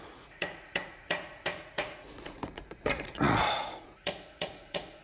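A hand tool working on the BMW M70 V12's valve gear during valve stem seal work: sharp metallic clicks, about three a second, a run of six and then, near the end, four more. A short rushing noise comes between the two runs.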